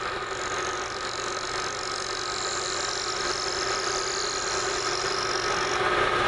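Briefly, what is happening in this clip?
Milling machine spindle running as an end mill cuts the walls of a pocket in an aluminum block, a steady machining whine.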